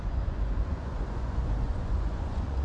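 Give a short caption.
Steady road traffic on a busy city boulevard: a continuous low rumble of passing cars with no single event standing out.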